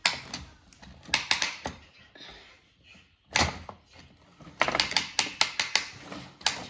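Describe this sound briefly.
Plastic toy race track set being worked by hand: bursts of rapid clicking and clatter, like a ratcheting hand-crank launcher being turned.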